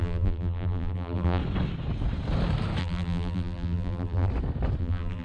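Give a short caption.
Loud wind buffeting the microphone: a dense low rumble with frequent short gusts.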